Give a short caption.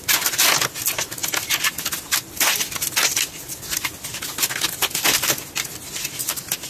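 Firewood sticks knocking and a thin cord rustling and scraping as a bundle of sticks is tied by hand.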